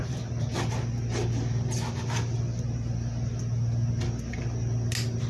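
Kitchen knife cutting into a whole queenfish on a countertop, making scattered small clicks and scrapes over a steady low hum.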